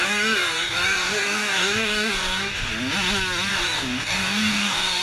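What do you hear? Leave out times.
Supermini motocross bike's engine at race pace, revving up and falling back again and again through gear changes, with wind rushing past the microphone.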